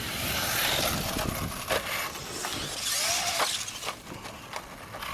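Brushless electric RC car motors whining as the cars accelerate over dirt jumps, with a rising-and-falling throttle whine a little past the middle. There are several sharp clacks from the cars landing and hitting the dirt.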